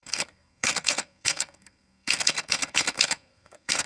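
Typewriter keystrokes: a few scattered key strikes, then a quicker run of about eight strikes a little over halfway through.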